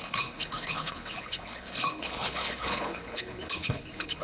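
Metal spoons clinking and scraping against glass bowls as several people eat cereal quickly: irregular, rapid clinks, with a sharper knock a little before the end.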